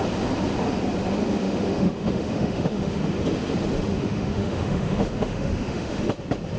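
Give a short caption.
Ferrovie della Calabria narrow-gauge diesel railcar running along the track with a steady rumble and occasional clacks over the rail joints.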